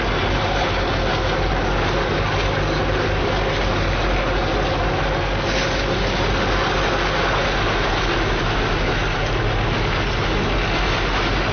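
Engine of a whale-watching boat running steadily, a low hum under a constant rushing noise.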